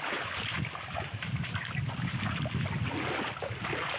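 Water sloshing and splashing, with scattered rustles and knocks, as people wade and work through flooded water hyacinth; a faint high ticking repeats a few times a second.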